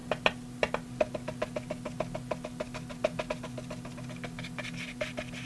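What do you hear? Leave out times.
A round stiff-bristled brush dabbing and dry-brushing paint onto a journal cover.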